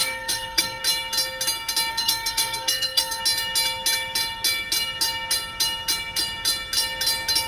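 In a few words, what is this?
crossing bell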